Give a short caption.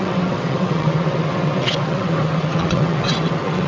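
A steady low mechanical hum, with a handful of sharp clicks scattered through it.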